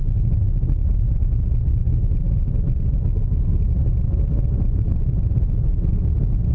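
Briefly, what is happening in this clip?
Car driving along a narrow hill road, heard from inside the cabin: a steady low engine and road rumble.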